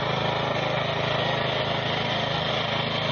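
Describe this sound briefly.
Small single-cylinder gasoline engine on a push-type rice seeder running steadily.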